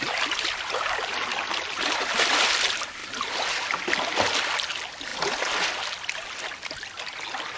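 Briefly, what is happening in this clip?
Stream water rushing and splashing around a kayak moving through shallow current, with the splashes of paddle strokes.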